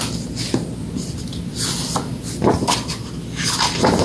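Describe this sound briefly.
Hardcover picture book being opened and its paper pages handled and turned: faint rustling and sliding of paper with a few short swishes.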